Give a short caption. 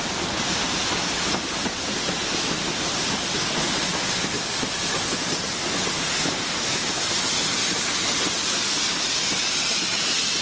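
Steam locomotives working trains: steam hissing while the wheels clatter over the rail joints.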